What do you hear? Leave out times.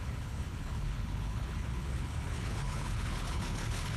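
City bus engine idling while stopped at a traffic light.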